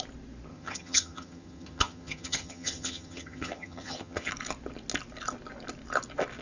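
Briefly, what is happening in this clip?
A person chewing bites of sausage with a snappy casing: repeated wet chewing with many small crunches and clicks.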